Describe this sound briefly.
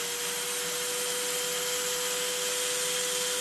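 Rotary tool (Dremel) running at speed with a steady whine, its 0.7 mm Proxxon cut-off disc grinding through the metal rails of an N-scale Peco Code 80 turnout.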